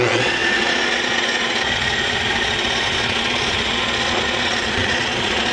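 Makita miter saw switched on about a quarter of half a second in, its motor and blade coming up to speed and then running steadily at full speed with a high whine.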